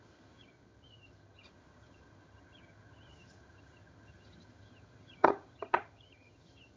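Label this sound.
knock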